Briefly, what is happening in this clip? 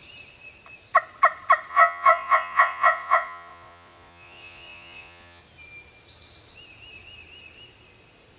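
Handmade wing bone turkey call yelping.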